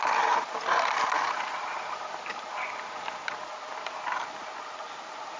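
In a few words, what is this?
elk footsteps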